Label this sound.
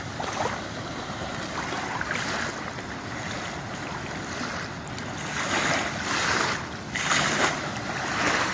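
waves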